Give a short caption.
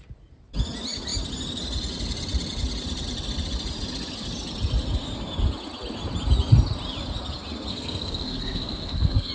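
Common swifts screaming in a dense, continuous chorus of short high calls.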